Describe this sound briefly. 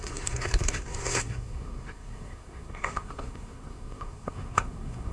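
Hand tools and old motorcycle engine parts being handled during disassembly: scattered clicks, metal clinks, scrapes and rustles, fairly quiet.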